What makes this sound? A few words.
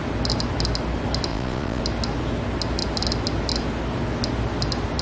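radiation detector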